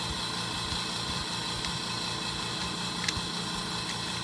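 Steady fan-like hum and hiss, with a couple of faint metallic clicks about three and four seconds in as the clutch spring bolts are handled by hand.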